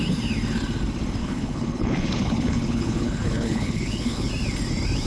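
Small boat's outboard motor running steadily, a low rapid pulsing drone, with a faint whine that rises and falls a couple of times over it.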